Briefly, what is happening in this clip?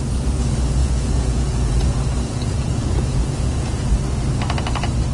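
Chopped red onion sizzling as it fries in oil in a stone-coated pot, stirred with a wooden spoon that scrapes and taps against the pan, over a steady low hum.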